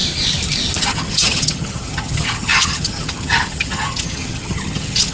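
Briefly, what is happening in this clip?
Outdoor background with rustling and a scattered handful of sharp clicks and taps.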